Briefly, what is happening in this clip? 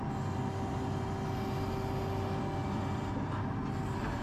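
ASV RT-40 compact track loader's diesel engine running steadily under load, heard from inside the cab, with a higher whine that comes and goes several times.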